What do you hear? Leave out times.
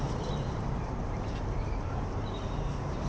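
Outdoor ambience of birds calling now and then, short chirps scattered throughout.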